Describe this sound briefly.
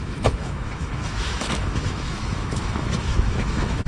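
Metal camping cookware being handled and set down.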